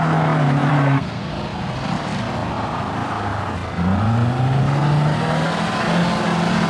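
Peugeot 106 rally cars on a gravel stage: the first car's engine is held at high revs and stops abruptly just over half a second in, then after a quieter stretch a second car's engine revs up sharply about three and a half seconds in and holds high.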